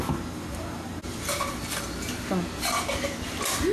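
A metal spoon knocks twice sharply against the rim of an aluminium pot as Nutella is scraped off it into a thick chocolate mixture. Lighter clinks and scrapes against the pot follow as the mixture is stirred.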